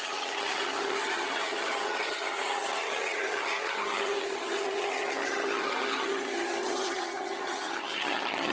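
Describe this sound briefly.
Several super truck racing engines running hard on a short oval track.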